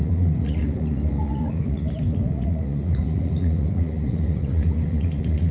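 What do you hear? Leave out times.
Outdoor pond-side ambience.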